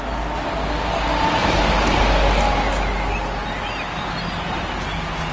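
Freight train of container wagons rolling past on the track, a steady low rumble of wheels and wagons that swells to its loudest about one and a half seconds in and then eases off.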